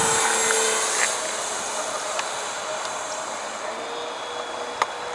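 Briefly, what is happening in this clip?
Hangar 9 Twin Otter radio-controlled model airplane's twin motors droning in flight.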